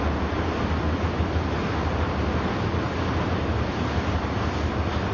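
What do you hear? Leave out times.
Steady wind buffeting the microphone over the wash of the sea, with a constant low rumble and no distinct engine tone standing out.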